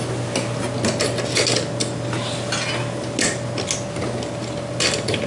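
Scattered light clicks and taps of metal mounting hardware as a Koolance CPU water block is fitted to a motherboard, over a steady low hum.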